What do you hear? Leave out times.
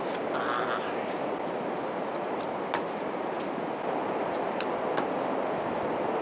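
Steady wash of surf and wind at the shore, broken by four sharp taps.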